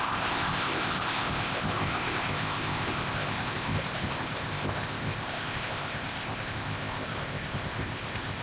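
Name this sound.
water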